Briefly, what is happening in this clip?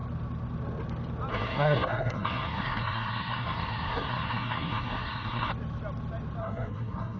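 Off-road 4x4's engine idling steadily.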